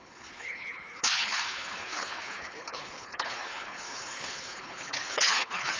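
Ice hockey play on the rink: three sudden sharp cracks, about two seconds apart, each followed by a couple of seconds of harsh scraping noise like skate blades on ice.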